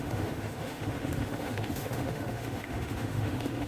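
Eggplant slices simmering in tomato sauce in a frying pan: a steady bubbling.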